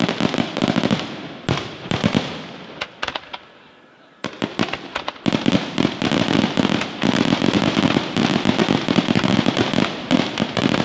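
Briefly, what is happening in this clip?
Aerial fireworks display: a dense, rapid barrage of shell bursts and bangs.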